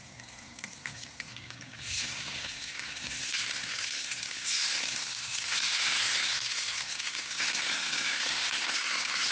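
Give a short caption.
Egg-dipped gimbap slices frying in oil in a pan.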